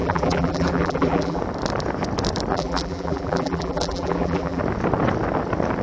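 Wind rushing over the microphone of a bicycle riding at about 40 km/h: a steady, dense rush with small scattered ticks above it.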